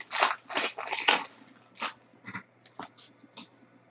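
Foil wrapper of a Panini Luxe basketball card pack crinkling as it is torn open, dense for about the first second and a half, then a few light rustles and ticks as the cards are pulled out.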